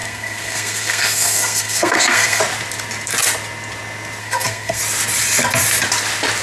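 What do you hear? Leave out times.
Blue tape crackling as it is pulled and rubbed down along a thin wooden laminate strip, with light clicks and knocks as the strip is handled and flexed on the bench.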